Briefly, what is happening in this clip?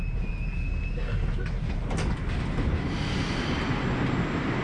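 Moskva-2020 metro train coasting to a stop at a platform, its running gear rumbling.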